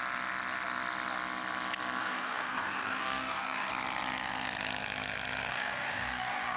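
Paramotor's small two-stroke engine and rear propeller running steadily as it flies low past, with the pitch falling slightly near the end as it goes by.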